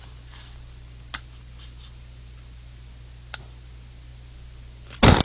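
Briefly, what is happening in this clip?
A few light clicks and taps of a small-engine lawnmower carburetor being turned over in gloved hands.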